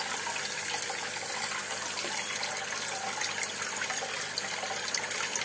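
Aquarium aeration: air bubbles rising through the tank water and breaking at the surface, a steady bubbling and trickling with many small pops.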